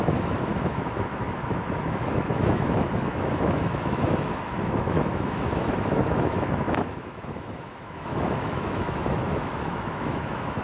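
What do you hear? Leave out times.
Wind rushing over the microphone of a camera riding on a moving car, with a faint steady whine underneath.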